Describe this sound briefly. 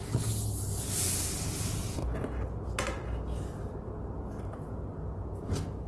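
Paper pattern being rubbed and smoothed down onto cardboard.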